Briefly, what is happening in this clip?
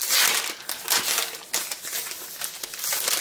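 A trading-card booster pack's wrapper crinkling in the hands and being torn open, in irregular rustling bursts.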